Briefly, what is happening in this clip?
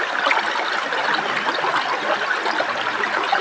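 Shallow rocky river running and trickling steadily, with a few faint clicks.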